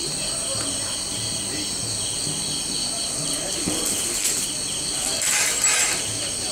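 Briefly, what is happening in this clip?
Insects chirring steadily in a high, pulsing chorus.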